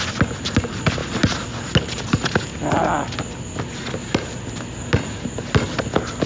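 Basketball dribbled on an outdoor asphalt court: sharp bounces at an uneven pace for the first couple of seconds, a short lull, then more bounces from about four seconds in, with sneaker steps on the court.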